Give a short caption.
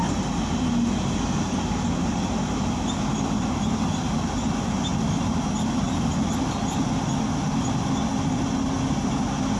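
An engine running steadily.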